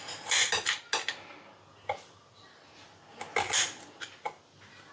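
Kitchen knife cutting a shallot on a plate, the blade clacking against the plate in two short bursts of several sharp knocks, one at the start and one past the middle.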